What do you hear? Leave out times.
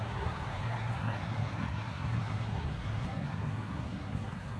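Outdoor ambience with the faint high whine of a HobbyZone Apprentice STOL S ultra-micro RC plane's electric motor and propeller flying overhead.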